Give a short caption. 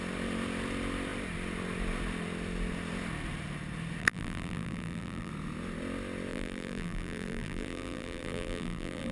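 Enduro dirt bike engine under way on a trail, the revs climbing and dropping again and again as the throttle opens and closes and gears change.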